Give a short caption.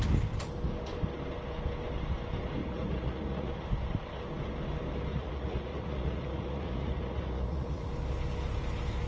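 Semi truck's diesel engine idling with a steady low rumble and a faint steady hum, with a few brief clicks.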